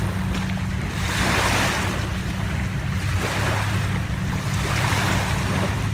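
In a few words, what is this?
lake waves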